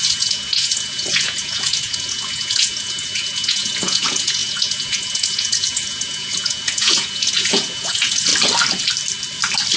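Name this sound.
water tap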